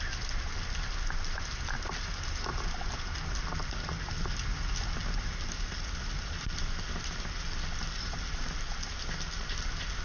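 Underwater ambience heard through a camera housing: a steady low rumble of moving water with faint scattered clicks and crackles, and one sharp click a little past the middle.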